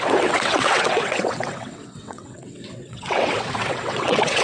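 Water sloshing and splashing as a hand dip net is swept through shallow pond water, in two bursts of about a second and a half each.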